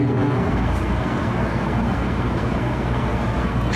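A pause in amplified speech in a hall: the last word's echo fades over the first second, leaving a steady low hum and faint room noise.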